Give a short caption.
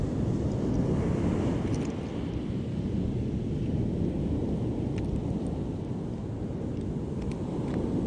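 Ocean surf breaking on a sandy beach, a steady wash that slowly swells and eases, with wind buffeting the microphone.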